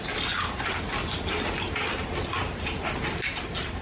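Two people biting into and chewing paper-thin potato chips made from dried mashed potato: a run of crisp, irregular crunches, a few a second.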